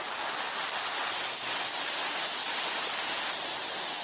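Steady outdoor woodland ambience: an even hiss with a few faint, short high-pitched ticks.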